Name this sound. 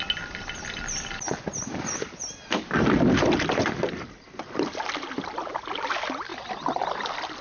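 camp stove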